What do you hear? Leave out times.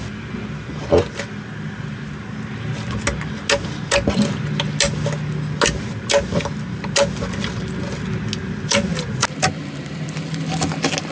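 Slime being pressed and squeezed by hand, making sticky clicks and pops.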